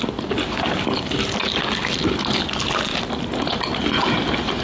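Close-up eating sounds of two people biting and gnawing meat off fried chicken drumsticks: many quick, irregular clicks and smacks of mouths and teeth on the meat.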